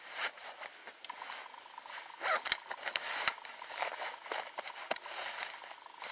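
Nylon waist pack and its padded belt being handled and adjusted: fabric rustling and scraping in short irregular strokes, loudest about two to three seconds in.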